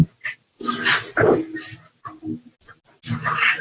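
A dog whining and giving short barks in three brief bursts, heard through a video-call microphone.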